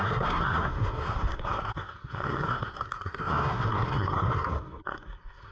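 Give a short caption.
Shallow rocky trout stream running and gurgling close to the microphone, with wind buffeting the microphone.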